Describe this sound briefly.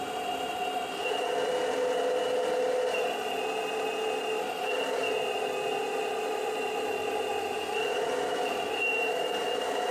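Hydraulic pump of a 1:8 scale model Caterpillar 390D excavator whining steadily while the bucket is curled on its hydraulic cylinder.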